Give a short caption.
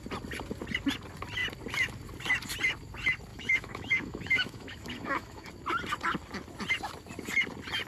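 A flock of domestic ducks quacking loudly as they crowd around feed at feeding time.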